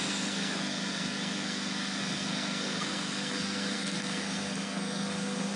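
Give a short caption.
Hockey-puck rotor pulse motor of a battery-charging rig running: a steady hum with hiss over it, while it charges a battery.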